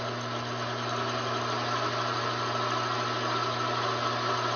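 Taig micro lathe running under load with a steady motor hum as a parting tool cuts deep into a 1-inch bar of 1018 steel, fed by hand; the deep cut puts heavy resistance on the lathe's small motor.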